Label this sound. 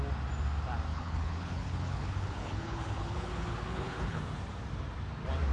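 ambient rumble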